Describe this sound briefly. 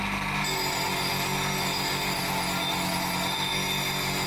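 Electric bench grinder running.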